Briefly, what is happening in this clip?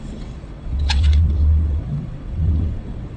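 Light handling of a flaring tool's metal clamp bar as a copper tube is slid into it.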